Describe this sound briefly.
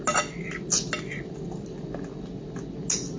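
Eating sounds: a fork clinking and scraping on a plate in scattered sharp clicks, with chewing, over a steady low hum.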